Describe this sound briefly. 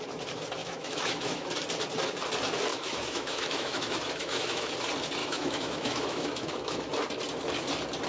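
Scrapped top-load washing machine running with loose scrap thrown into its drum, making a loud, steady grinding clatter full of knocks.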